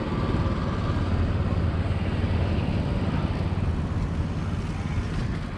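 Steady, low-pitched outdoor rumble of open-air street and seaside ambience, with no single sound standing out.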